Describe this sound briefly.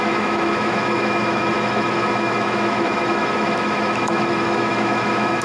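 South Bend engine lathe running steadily, a constant hum with several steady whining tones from the motor and gearing.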